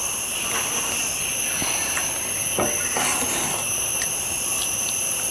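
Steady high-pitched chorus of crickets, with a few faint clinks and scrapes of a steel ladle in a pan; the clearest clink comes a little under three seconds in.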